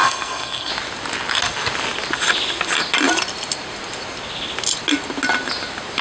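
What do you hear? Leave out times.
Scattered light clicks and knocks with short bursts of rustling as a Husqvarna 240 chainsaw is handled with its engine off.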